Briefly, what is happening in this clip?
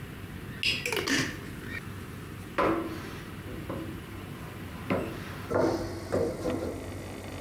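Glass bottle and wooden spoon knocking against a small stainless steel saucepan while tomato puree is poured in and stirred.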